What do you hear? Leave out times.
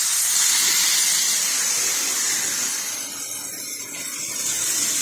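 Lionel O-27 model train running on its three-rail track.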